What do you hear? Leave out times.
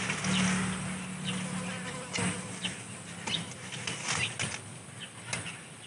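Red-handled pruning shears snipping and nibbling at a sawn branch stub on a sancang bonsai, tidying the saw cut.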